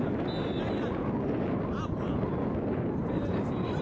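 Wind rumbling steadily on the microphone, with players' voices calling faintly in the background.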